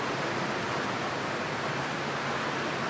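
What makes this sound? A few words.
Quran recitation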